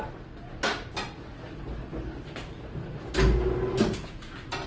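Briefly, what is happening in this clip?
Tyre-shop work on a motorcycle wheel.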